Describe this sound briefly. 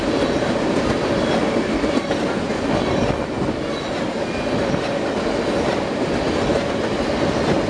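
Freight train of crude-oil tank cars rolling past on the rails: steady wheel rumble and clickety-clack over the rail joints, with a steady whine and faint high squeals from the wheels.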